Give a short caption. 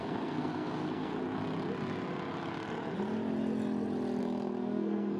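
Several dirt-track stock cars' engines running hard in a race, their pitches rising and falling over and over as the cars accelerate and lift.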